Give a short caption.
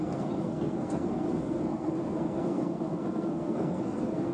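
Steady cabin noise inside a Boeing 737-800 in flight: the drone of its jet engines and the rush of air past the fuselage, with a steady low hum running under it and a few faint ticks.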